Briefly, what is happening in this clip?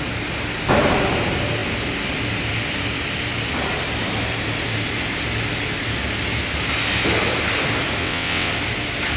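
5-tonne fully hydraulic closed-die forging hammer striking hot metal between its dies.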